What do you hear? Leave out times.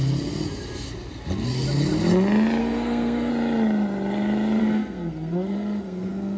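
Diesel pickup trucks at full throttle dragging a truck-pull weight-transfer sled.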